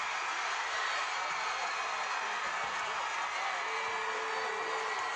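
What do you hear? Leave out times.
Football crowd cheering and shouting, many voices overlapping.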